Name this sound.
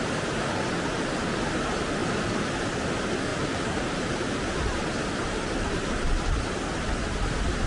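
stream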